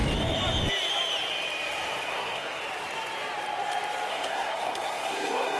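A deep booming hit with a whoosh, a broadcast transition sting for an on-screen graphic, fading within about a second. Then a faint, steady arena crowd noise.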